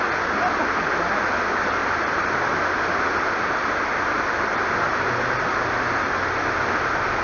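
Steady rush of a shallow river running over rocks.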